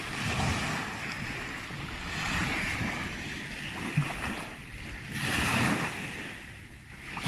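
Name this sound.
waves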